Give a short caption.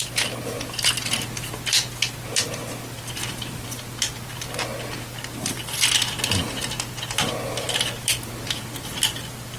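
Plastic parts of a Transformers Studio Series Leadfoot action figure clicking and rattling irregularly as it is twisted and folded by hand into its race-car mode, with the head and hood being worked into place.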